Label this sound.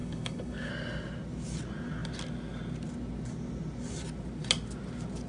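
trading cards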